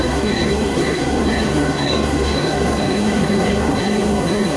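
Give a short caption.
Hoover U4007 upright vacuum cleaner running steadily while it is pushed over carpet, powered from an APC battery backup's battery.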